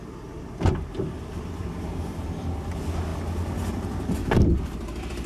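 Car doors opening and shutting as two people get into a car's front seats: a thud about half a second in, then two heavier thuds near the end. A steady low hum runs underneath.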